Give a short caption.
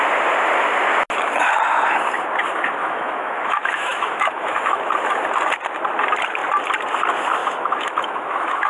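Rough sea surging and foaming against the rocks, a steady rush of surf close to the microphone.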